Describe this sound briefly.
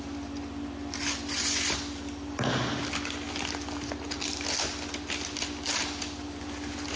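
Plastic courier satchel being pulled open and crinkled by hand, with bursts of rustling and tearing, over a steady low hum. A sharp knock.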